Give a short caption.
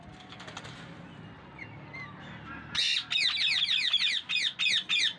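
Indian ringneck parakeets squawking.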